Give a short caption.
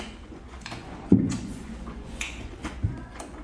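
Close-up wet eating sounds.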